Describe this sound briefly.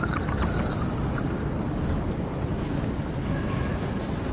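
Steady night-time outdoor ambience: a constant low rumble like distant traffic under a steady high-pitched hum.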